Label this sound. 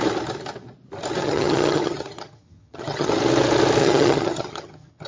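sewing machine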